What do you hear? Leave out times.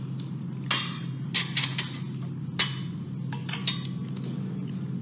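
Chopsticks and utensils clicking and clinking against dishes during a meal.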